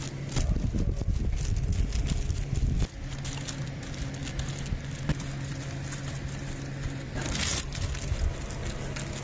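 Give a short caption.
Hands pressing and spreading minced-meat kebab mixture over a foil-lined tray: soft squishing and crinkling of the aluminium foil, with scattered small clicks.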